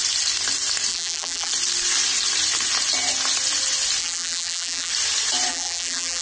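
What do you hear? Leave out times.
Mutton kidney pieces frying in sesame oil in a steel kadai.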